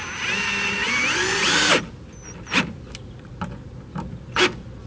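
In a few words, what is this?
cordless drill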